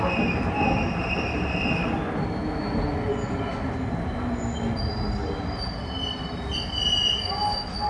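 Running sound inside a JR West 221 series electric train's motor car as it slows for its terminal stop, with a falling whine near the start and the wheels squealing in high, steady tones over the rumble of the rails.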